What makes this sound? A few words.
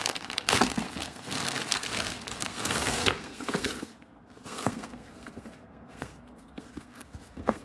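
plastic packaging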